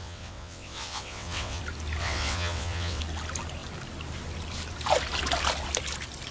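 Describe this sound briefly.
Swimming pool water sloshing and trickling around a baby being dipped in it by hand, with scattered small splashes over a steady low rumble.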